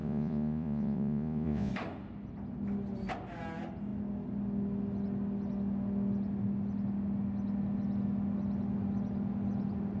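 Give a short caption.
Rear-loader garbage truck's engine and hydraulic system running steadily with a pitched drone while the packer panel cycles through the hopper.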